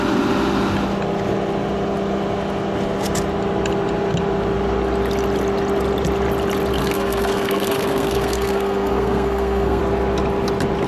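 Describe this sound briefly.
A boat bilge pump running submerged in a tub of water, pumping it through a hose to the heater core of a homemade air cooler: a steady motor hum with water splashing and trickling. A few light knocks come as the pump and hose are handled.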